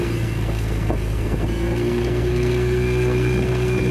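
Motorboat's outboard engine running at a steady speed, an even drone with a thin whine above it.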